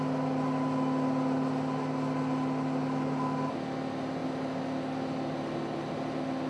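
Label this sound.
cargo loader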